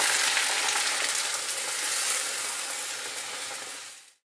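Beaten egg and chopped garlic chives sizzling in hot oil in a frying pan as the egg is poured in. A dense, high frying hiss that eases off and fades out about four seconds in.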